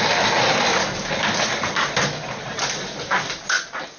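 Dressing-room hubbub of noise and voices, broken by several sharp hand slaps. The loudest come about two seconds in and near the end.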